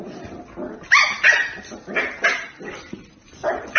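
A small puppy yapping in short, high-pitched barks, about six of them in quick pairs.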